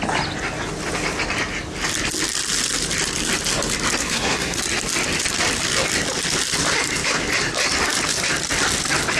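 A rapid run of light clicks and crinkling rustles, sharper and louder about six and a half to seven and a half seconds in, as popcorn is handled and pieces land and scatter on the dock's deck.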